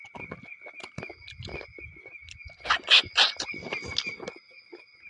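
Close-mic chewing and lip-smacking of a person eating rice and pork curry by hand, with a cluster of louder smacks about three seconds in. Behind it runs a steady, pulsing insect chirp.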